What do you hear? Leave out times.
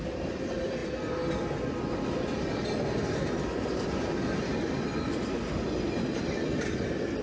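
Canadian Pacific passenger train led by F-unit diesel locomotives passing.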